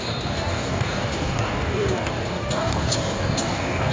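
Basketball bouncing on a gym floor a few separate times, over the steady low background noise of the gym.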